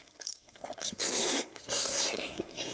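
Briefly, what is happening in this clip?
Crunching bites and chewing on a sauced, pan-fried chicken cutlet, heard close up as a few separate bites with quiet gaps between.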